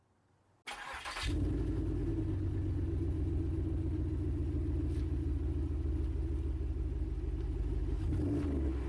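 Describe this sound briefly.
The 5.3 L V8 of a Pontiac Grand Prix GXP starting.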